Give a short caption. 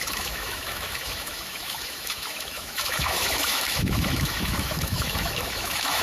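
Shallow canal water running steadily.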